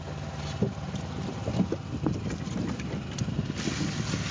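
Fishing boat's engine running steadily, with a few short knocks of handling. Near the end, a brief rush of water poured from a bucket into the ice box.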